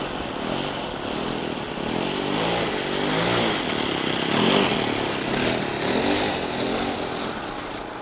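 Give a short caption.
Radio-controlled model airplane engines, among them the Phoenix Model Spacewalker II's ASP 61 four-stroke glow engine, droning in flight overhead. Their pitch rises and falls as the planes pass and change throttle.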